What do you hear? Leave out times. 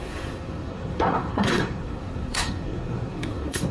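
A vinyl record being handled and set up on a wood-cased turntable: a brief rustle.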